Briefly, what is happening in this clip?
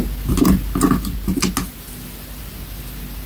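Slime being squeezed and stretched by hand.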